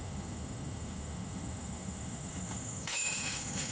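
Disc golf putt striking the hanging metal chains of a disc golf basket: a sudden jangle of chains about two and a half seconds in that rings on and dies away within about a second. A steady high buzz of insects runs underneath.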